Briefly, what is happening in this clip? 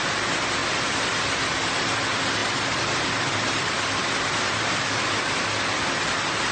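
A multi-spindle PP raffia yarn winding machine running: a steady, even hiss of many winding heads turning together, with a faint low hum underneath.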